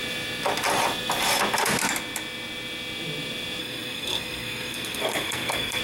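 A 3.5-inch floppy disk being pushed into the Compaq Presario 4160's floppy drive with a short clatter, then a few seconds later the drive reading it, its head stepping in a regular ticking about four times a second. The drive, its heads freshly cleaned, is reading the disk normally again.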